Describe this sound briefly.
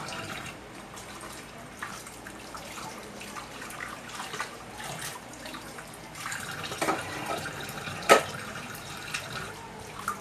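Kitchen tap running into a stainless steel sink during dishwashing, with occasional sharp clinks of cups and plates being handled and set in the dish rack.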